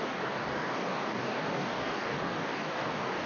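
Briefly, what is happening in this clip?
Fast mountain river rushing over rocks and rapids, a steady even rush of white water.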